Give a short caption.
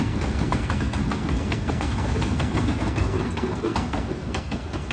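Freight train cars, covered grain hoppers and tank cars, rolling past at speed with a dense rumble and clicking of wheels over the rail joints.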